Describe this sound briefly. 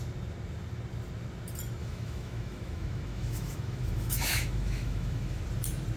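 Toenails being trimmed with a nail nipper.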